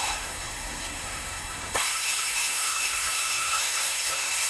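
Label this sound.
compressed air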